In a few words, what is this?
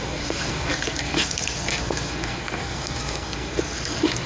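puppy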